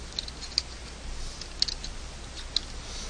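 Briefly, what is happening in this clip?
Computer keyboard keys clicking in scattered, irregular taps as a number is typed in.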